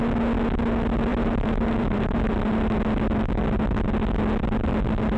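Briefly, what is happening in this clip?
A vehicle engine running steadily at nearly constant speed.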